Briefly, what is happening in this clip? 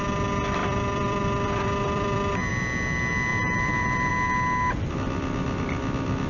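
Shapeoko XXL CNC stepper motors whining as the gantry moves the bit through a probing routine against an aluminium touch-probe block.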